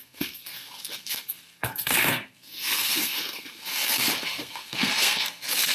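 Scissors snipping at a bubble-wrapped parcel, then plastic bubble wrap crinkling and rustling in repeated swells as it is pulled off. A sharp, loud crackle comes about two seconds in.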